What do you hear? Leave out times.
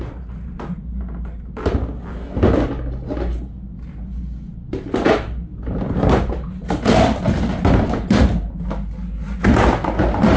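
Hard plastic parts of a poultry feeder knocking and clattering as they are handled and fitted together: irregular knocks in clusters.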